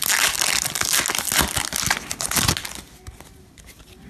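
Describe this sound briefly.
Foil wrapper of a Panini Prizm basketball card pack being torn open and crinkled by hand.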